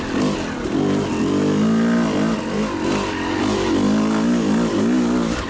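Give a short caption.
Two-stroke dirt bike engine being ridden off-road, revs rising and falling constantly with the throttle.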